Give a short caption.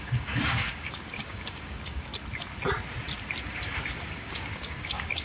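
Cat lapping cooking water from a pot with its tongue: a run of faint, quick, wet ticks.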